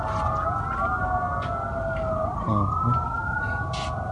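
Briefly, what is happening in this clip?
Several emergency-vehicle sirens wailing at once, their rising and falling tones overlapping. They are vehicles responding code 3, with lights and sirens.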